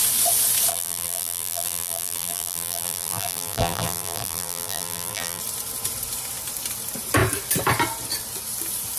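Green beans and garlic sizzling in hot oil in a frying pan, a steady hiss, with a few sharp knocks about three and a half seconds in and again around seven seconds in.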